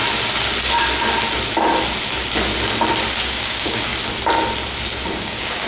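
Green chillies and cumin seeds sizzling in hot oil in a kadhai, with a steady hiss. A spatula stirs and scrapes the pan every second or so, the sharpest strokes about one and a half and four seconds in.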